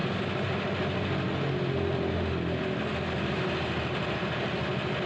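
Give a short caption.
Small Ryu petrol engine running steadily while its carburettor is being adjusted.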